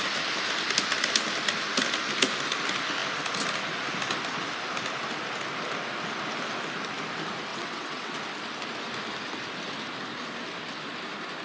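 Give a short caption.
Model train running on the layout's track.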